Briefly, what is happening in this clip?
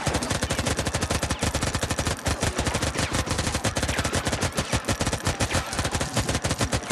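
Rapid, unbroken automatic fire from two submachine guns.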